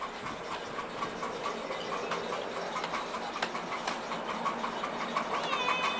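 Miniature 7¼-inch gauge steam locomotive pulling away, its exhaust chuffing in a regular beat that grows louder as it gets under way. A thin squeal comes in near the end.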